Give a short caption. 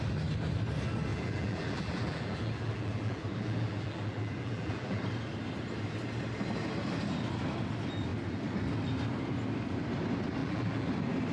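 Union Pacific double-stack intermodal train's well cars rolling past: a steady, loud rumble of steel wheels on the rails, with a few brief sharp sounds standing out now and then.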